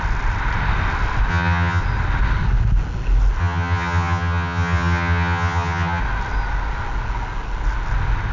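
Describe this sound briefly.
Wind rushing and buffeting over an action camera's microphone as a skier descends, with the skis hissing over snow.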